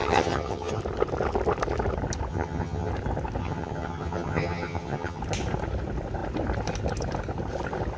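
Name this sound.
boiling pot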